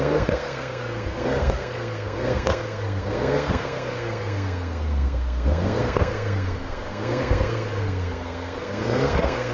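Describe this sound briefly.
Mini Cooper S engine revved again and again.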